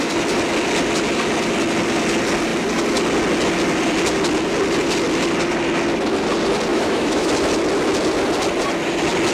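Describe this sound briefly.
Train running at speed: a steady, unbroken rumble with many faint clicks.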